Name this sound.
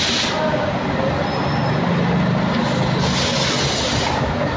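brush scrubbing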